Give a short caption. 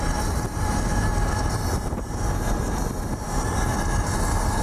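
Loud, steady road noise in the cabin of a moving car: tyres rumbling on the pavement with wind and engine drone.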